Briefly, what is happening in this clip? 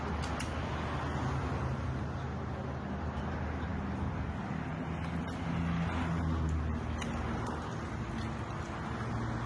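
Roadside traffic noise at a highway crash scene, with a steady low engine hum and a few faint clicks.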